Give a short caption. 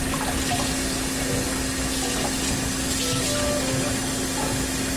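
Tap water running steadily into a stainless steel sink, pouring over a puppy held in a small basin and spilling over its rim, with a steady low hum underneath.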